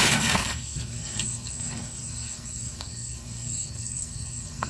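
A brief rustle as a small cardboard card box is handled, then quiet with a faint, high, pulsing chirr of insects.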